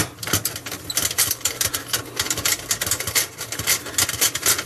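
Rapid, irregular light clicking and rattling, several clicks a second, as hands work the circuit board loose inside the satellite receiver's metal chassis.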